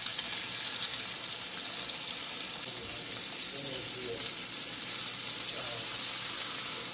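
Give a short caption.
Flour-dredged fish fillets frying in hot oil in a skillet: a steady, loud sizzle that starts as the first fillet goes into the oil.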